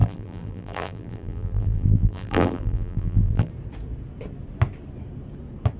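A basketball bouncing and being shot on a hard dirt court: a handful of separate sharp thuds and knocks, roughly a second apart, with a longer scuffing noise from shoes on the dirt about two to three seconds in.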